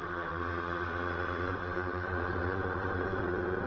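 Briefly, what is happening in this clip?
DJI Phantom quadcopter's motors and propellers buzzing steadily, heard close up from the camera on board, their pitch swaying up and down as it manoeuvres.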